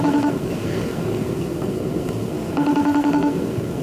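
iPhone ringing on a FaceTime video call: two short trilling rings, one at the start and one about three seconds later.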